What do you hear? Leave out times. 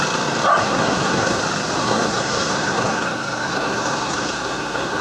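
Dirt bike engine running while riding along a bumpy dirt track.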